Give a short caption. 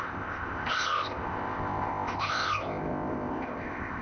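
Domestic swan goose (white Chinese goose) giving three harsh honking calls, the first the longest and loudest, the other two shorter.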